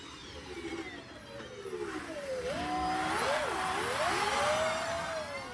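Electric car passing by: a whining motor tone that slides down in pitch, then rises and wavers, over tyre and road noise that swells about halfway through and fades near the end.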